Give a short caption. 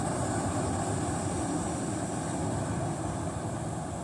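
CFM56 jet engines of a Boeing 737 business jet taxiing close by: a loud steady rush with a high whine that slowly drops in pitch.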